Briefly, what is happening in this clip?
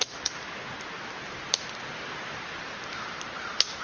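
Scattered sharp clicks and taps of a knife working along an eel's backbone on a wooden cutting board.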